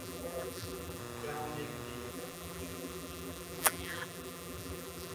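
Steady electrical mains hum from the room's sound system, with a faint distant voice speaking off-microphone and a single sharp click about three and a half seconds in.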